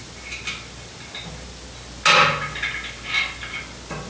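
A metal pin being fitted into a hydraulic cylinder's mount on a steel press frame. There is one sharp metallic clank about two seconds in, ringing briefly, then a few lighter metal clinks.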